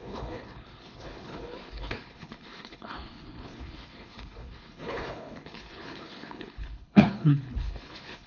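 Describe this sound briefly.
Handling of a nylon backpack: fabric rustling and a pocket zipper being worked open, low and scattered.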